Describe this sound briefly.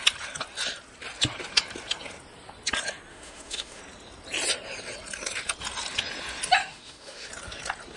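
Close, wet eating sounds: a boy chewing chicken heads and rice, with irregular lip smacks and sharp mouth clicks.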